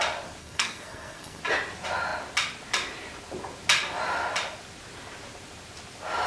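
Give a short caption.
A woman breathing hard with exertion.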